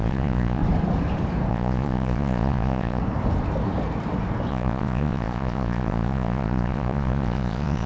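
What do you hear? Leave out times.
A steady low motor hum over a rushing background noise.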